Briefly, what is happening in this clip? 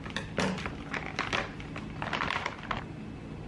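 Food being handled into a plastic blender cup: a plastic bag crackling and frozen berries clattering into the cup, with scattered sharp clicks and knocks from handling containers. A steady low hum runs underneath.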